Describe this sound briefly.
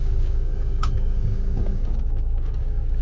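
Steady low rumble of the bus's idling engine.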